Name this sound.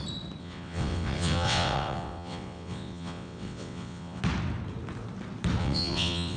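basketball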